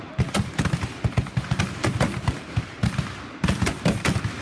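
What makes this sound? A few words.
revolver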